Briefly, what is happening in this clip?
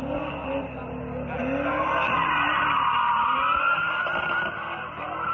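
A drifting car's engine revving up and down under tyre squeal as the rear wheels slide.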